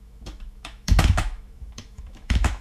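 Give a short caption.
Typing on a computer keyboard: an irregular run of keystrokes.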